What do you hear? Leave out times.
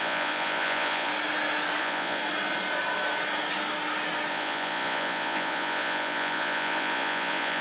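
Electric heat gun running steadily and faintly, a fan whir with a low hum, blown over freshly poured epoxy resin varnish to warm it so it thins, levels out and its bubbles burst.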